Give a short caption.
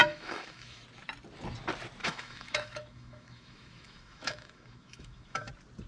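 Scattered metallic clinks and knocks of steel tools and wheel hardware being handled on a tractor wheel hub, several of them ringing briefly.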